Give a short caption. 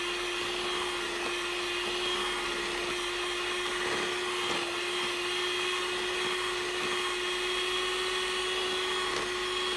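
Handheld electric mixer whipping a thick body cream in a plastic tub.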